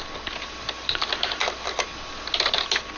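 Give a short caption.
Computer keyboard typing: quiet, irregular keystrokes clicking singly and in small clusters.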